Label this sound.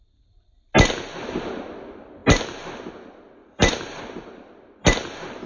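pistol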